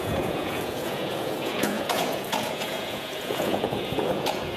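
Skateboard wheels rolling over stone paving tiles, with a few sharp clacks from the board.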